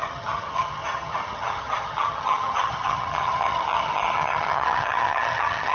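Model trains running past close by on the layout track, a steady whirr with rapid clicking of the wheels over the rails, getting louder about three and a half seconds in as both trains pass.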